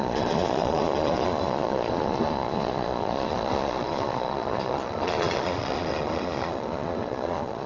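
Yellow articulated tram running past close by, its wheels rumbling on the rails, with a brief clatter of wheels over the track about five and a half seconds in.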